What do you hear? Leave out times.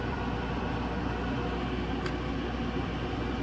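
Laser cutter's fans and air pump running with a steady hum and whoosh.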